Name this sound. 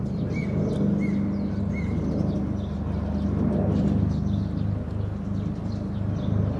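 motor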